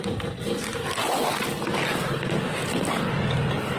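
A camera being knocked over onto dirt ground: a rushing scrape a little over a second in, followed by several sharp clicks and knocks as it tips and settles.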